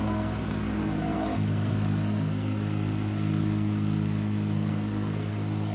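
Gas-engine vibratory plate compactor running steadily, pounding down a base of crushed rock and sand. Its engine tone shifts slightly about one and a half seconds in.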